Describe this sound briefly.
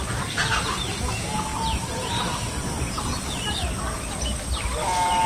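Domestic fowl calling, with short clucks and chirps.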